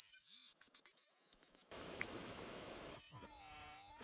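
A hazel grouse decoy whistle blown twice. Each call is a long, very high, thin note that breaks into a few short notes at the end. The first call falls slightly in pitch and ends about two seconds in; the second, a little higher and steadier, starts about three seconds in.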